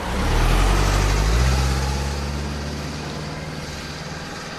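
A car driving past close by: engine and tyre noise builds to its loudest about a second or two in, then fades away as it moves off.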